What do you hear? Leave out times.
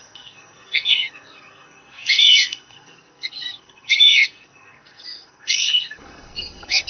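Fulvous whistling ducks calling with high whistled notes.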